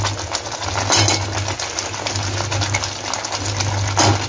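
Chopped potatoes and green peas being tipped and stirred into a thick tomato-onion masala in a pan, with a faint crackle from the cooking and two sharp knocks of a utensil against the pan, about a second in and near the end. A low steady hum runs underneath.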